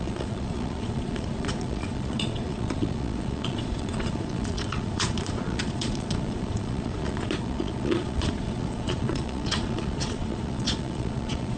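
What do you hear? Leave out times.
Close-miked chewing and biting of a crisp Gyeongju ten-won bread, with scattered sharp crunches and mouth clicks. A steady low hum runs underneath.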